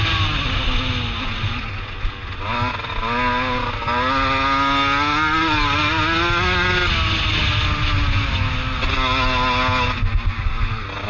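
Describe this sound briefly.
Kawasaki KX125 two-stroke single-cylinder engine being ridden hard, its pitch climbing and dropping again and again as the rider opens and closes the throttle through the gears.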